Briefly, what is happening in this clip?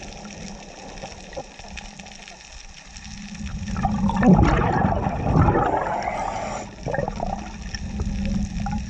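Scuba regulator heard from underwater.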